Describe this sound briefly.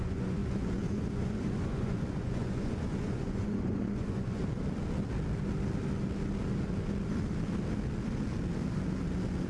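2005 Kawasaki ZX12R's inline-four engine running steadily at cruising speed, with wind rush over the microphone.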